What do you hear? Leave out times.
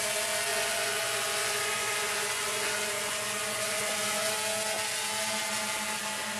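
DJI Phantom 2 quadcopter's four electric motors and propellers whining steadily in forward flight.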